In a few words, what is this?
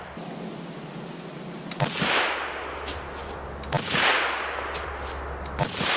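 gunshot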